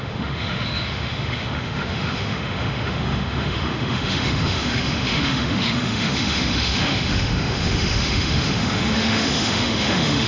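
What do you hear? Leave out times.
Train running on the track: wheels clattering on the rails, with some squeal from the wheels.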